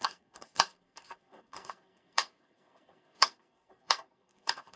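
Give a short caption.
Chef's knife chopping broccoli florets on a wooden cutting board.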